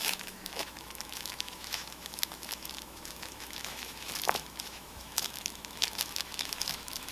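A Shih Tzu nosing and chewing at a takeout-box dog toy to get the treat hidden inside, making scattered crinkling and crackling, with one louder crackle about halfway through.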